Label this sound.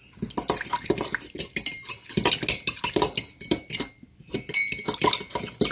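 fork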